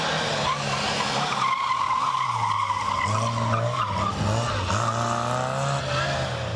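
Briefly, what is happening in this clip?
Small classic car engines driven hard around a cone course, one car after another: revs climbing and dropping back again and again with the gear changes.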